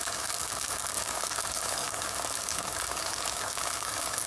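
Beaten eggs with spring onions frying in a little olive oil in a nonstick pan, sizzling steadily with a fine irregular crackle of small pops.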